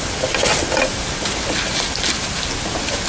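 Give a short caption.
Fabric and a zipper being handled and set in place under a sewing machine's presser foot.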